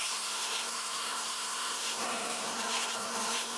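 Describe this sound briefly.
Small electric pressure washer running under load, its motor humming steadily, with the hiss of the high-pressure water jet spraying against concrete bricks.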